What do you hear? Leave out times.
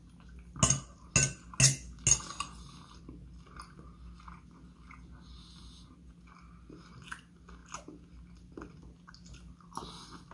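A person chewing a mouthful of turkey, stuffing and vegetables, with a metal fork clinking and scraping on a plate in several short clusters of sharp clicks.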